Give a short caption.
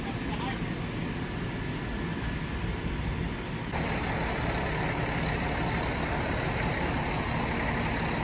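Fire apparatus engines running, a continuous steady low drone.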